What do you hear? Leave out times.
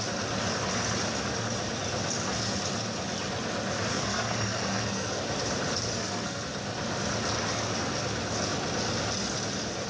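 Portable drum concrete mixer's engine running steadily at a constant speed.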